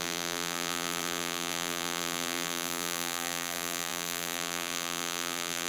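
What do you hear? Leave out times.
Vertical log band saw (round-log resaw machine) running, a steady whirring hum with one constant tone throughout.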